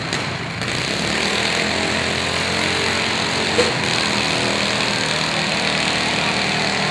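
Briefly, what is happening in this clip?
Several riding lawn mower engines running together steadily.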